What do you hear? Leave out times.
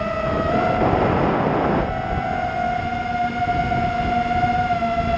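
Eachine Wizard X220 FPV quadcopter's brushless motors and propellers whining steadily.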